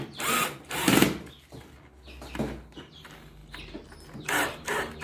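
Small 12V cordless drill-driver driving a screw into wood in short bursts, loudest in the first second and a half, with another burst about four and a half seconds in.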